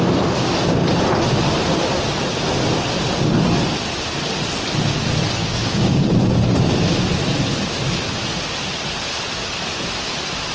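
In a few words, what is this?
thunderstorm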